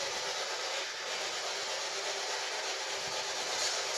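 Steady radio static hiss from a spirit box sweeping through radio frequencies, thin and without bass, with a couple of slightly louder crackles about three and a half seconds in.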